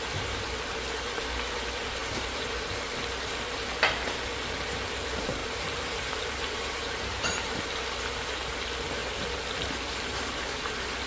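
Food sizzling steadily in a cooking pot, with two short clicks about three and a half and seven and a half seconds in.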